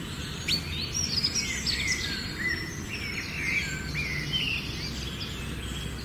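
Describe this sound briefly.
Small birds chirping and twittering with quick, high calls in rapid runs, over a faint steady low hum.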